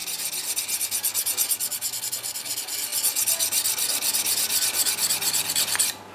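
A medium-grit hand sharpening paddle rubbed back and forth along a knife's edge bevel in quick, even strokes, making a dry, high scraping hiss. The strokes stop suddenly near the end.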